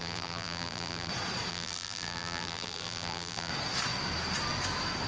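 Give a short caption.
Long-handled shovel digging into packed soil and rubble.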